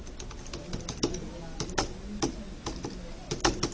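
Computer keyboard being typed on: short irregular runs of key clicks as a password is entered.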